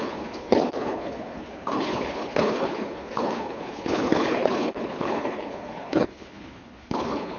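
A tennis rally in a large indoor hall: about nine sharp pops of the ball off rackets and the court, each followed by a long echo.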